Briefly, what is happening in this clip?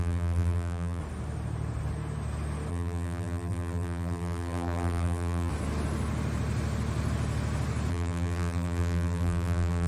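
Scrap-car baling press's power unit running steadily, driving the hydraulic press cylinders with a continuous machine drone.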